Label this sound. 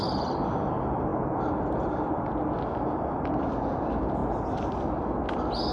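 bird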